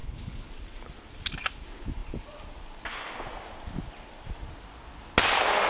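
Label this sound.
shotgun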